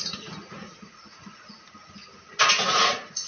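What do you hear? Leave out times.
Soaked rice being tipped from a steel plate into an aluminium pot of boiling water, with irregular scraping and clinking of metal against the pot rim.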